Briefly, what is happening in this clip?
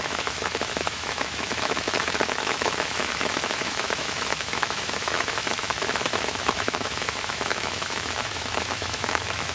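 Steady rain falling, with many separate drops hitting close by.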